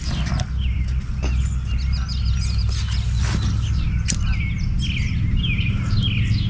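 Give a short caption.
Knocks and clatters of a black plastic storage box being carried, set down on the grass and opened, with birds chirping throughout.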